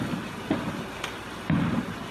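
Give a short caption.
Aerial fireworks bursting.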